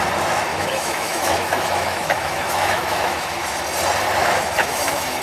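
Tatra 815 trial truck's diesel engine running steadily as the truck crawls over steep, rough ground, with a couple of short sharp knocks.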